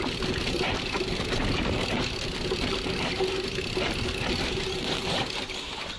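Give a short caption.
Mountain bike riding down a rough dirt trail, with tyres crunching and the bike rattling and knocking over rocks and roots.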